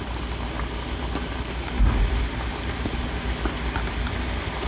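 Strips of matri dough deep-frying in hot oil in a kadhai, a steady sizzle as more pieces are dropped in one by one. There is one dull bump about two seconds in.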